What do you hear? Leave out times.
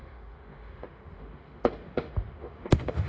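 Aerial fireworks shells bursting overhead.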